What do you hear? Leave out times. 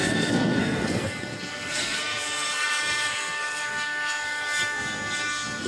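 Radio-controlled model helicopter flying overhead, its engine and rotor whine rising and falling in pitch as it manoeuvres. Gusts of wind buffet the microphone again and again.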